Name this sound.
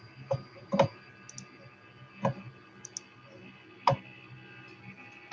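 clicks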